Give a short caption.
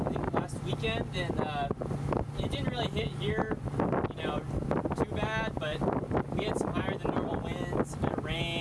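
People talking over the steady low hum of a boat's engine running.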